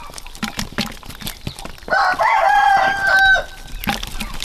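A rooster crows once, about two seconds in, a call of about a second and a half that ends on a held note. Light clicks and taps from wet fish being handled in a net sound around it.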